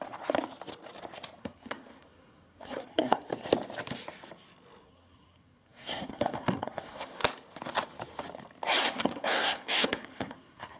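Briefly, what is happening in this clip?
Hands opening a cardboard knife box.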